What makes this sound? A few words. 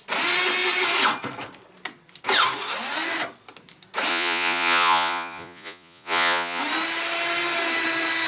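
cordless drill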